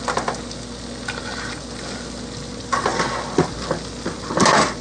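Hot fat sizzling faintly on a sheet pan of oven-fried chicken fresh from the oven, with metal tongs clicking and scraping against the pan as pieces are lifted out; the loudest scrape comes near the end.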